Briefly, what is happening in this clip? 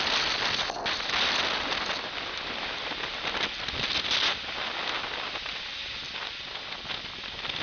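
ULA Atlas V rocket lifting off at close range: the RD-180 main engine and solid rocket boosters make a dense, distorted rumble at full level.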